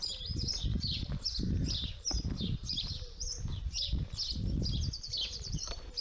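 Songbirds singing, a busy run of short chirps and gliding notes with a rapid trill near the end, over recurring low thumps.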